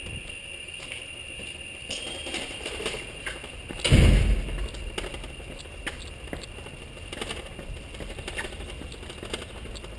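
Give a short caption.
Bicycle being wheeled and ridden over concrete: scattered clicks and rattles.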